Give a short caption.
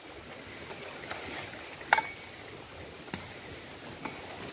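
A machete chopping cassava roots off the stem: a few sharp strikes, some with a brief metallic ring.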